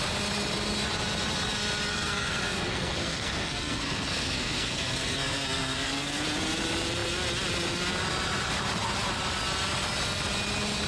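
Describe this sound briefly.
Racing go-kart engine running at speed, heard from onboard.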